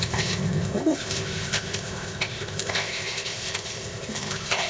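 Food sizzling in oil in a wide steel wok, with a metal spatula scraping and tapping against the pan several times as the cook works it.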